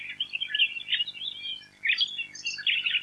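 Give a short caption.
Small birds chirping and twittering in a steady, busy flurry of short quick calls.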